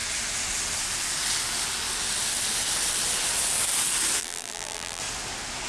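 A car's tyres hissing on a rain-wet road, swelling as it passes about three and a half seconds in and fading again, over a steady background hiss.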